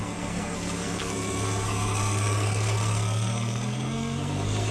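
Twin-turbocharged Audi R8's 5.2-litre V10 running at low speed as the car pulls away and rolls off. The engine note holds steady, then rises gently in pitch near the end.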